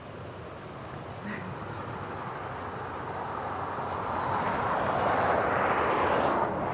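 A vehicle passing by: a rushing noise that swells over several seconds and eases off near the end.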